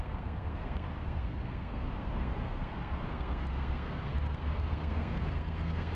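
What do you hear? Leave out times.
Steady low rumble of road traffic.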